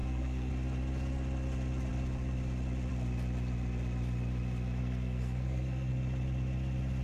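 Honda CB650R's inline-four engine running steadily at low revs in first gear, the clutch held at half-engagement to creep slowly up a steep slope.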